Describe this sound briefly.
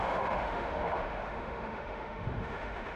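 Passenger train running past on the rails.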